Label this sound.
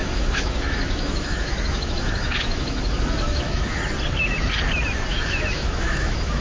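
bird calls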